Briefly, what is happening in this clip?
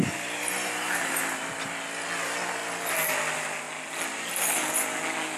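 Steady drone of a distant engine, its pitch holding nearly level with a slight waver.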